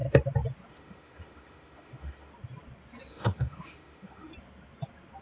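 Computer keyboard keystrokes: a quick run of key presses at the start, a few more a little past the middle, then single scattered taps.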